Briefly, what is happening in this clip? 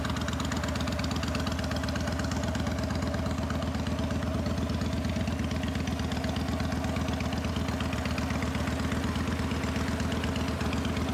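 2016 Yamaha Stryker 1300's V-twin engine idling steadily through a Freedom Performance Sharp Curve Radius aftermarket exhaust.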